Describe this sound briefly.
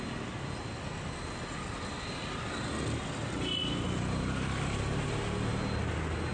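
Busy street traffic.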